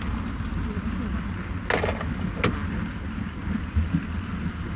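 ROPA Maus 5 sugar beet cleaning loader running steadily with a low drone. Two sharp metallic clinks stand out about two seconds in, less than a second apart.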